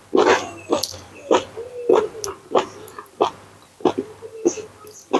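A person chewing grilled red chicken with wet mouth smacks, about one and a half a second in a steady rhythm.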